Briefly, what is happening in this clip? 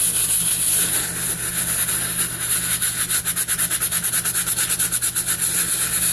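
A small brush scrubbing a white sneaker coated in a foamy baking soda and toothpaste paste.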